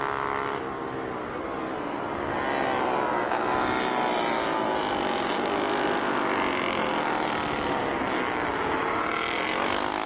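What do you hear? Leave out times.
Several racing motorcycle engines revving hard, their pitch rising and falling as the bikes accelerate, shift and brake through the corners and pass by, overlapping without a break.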